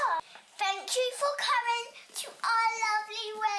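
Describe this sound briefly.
A young child's high voice vocalizing without words.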